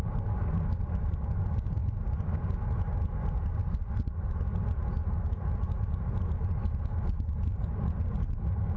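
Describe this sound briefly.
Wind rushing over the microphone of a bike-mounted camera moving at racing speed, a loud steady rumble, with a fainter steady hum above it.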